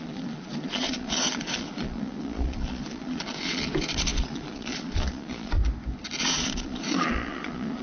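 Thin metal pick scraping and scratching at softened tar inside a Bakelite capacitor block gripped in pliers, in short scrapes a few seconds apart with light handling bumps. The tar is being dug out to restuff the block with a new capacitor.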